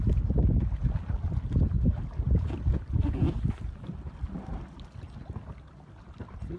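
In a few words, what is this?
wind and water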